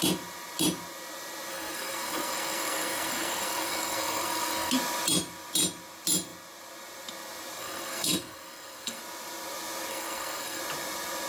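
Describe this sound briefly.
Hammer blows on a hand punch driving a rivet hole through hot steel tong bosses on an anvil. The blows come as sharp metallic strikes in groups of two or three.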